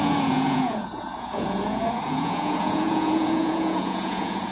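Caterpillar wheel loader's diesel engine running under load. Its pitch dips about a second in, then rises again as it works a bucket of wet sand.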